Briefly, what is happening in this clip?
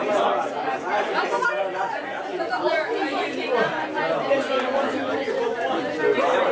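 Many overlapping voices of students talking with partners at once: steady classroom chatter in a large room.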